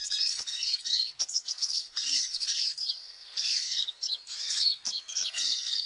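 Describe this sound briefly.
Bird-lure recording of small songbirds calling without a break: a dense stream of rapid, high-pitched chirps and twitters, many overlapping. These are calls used to lure the kolibri ninja sunbird and the sepah raja (scarlet minivet).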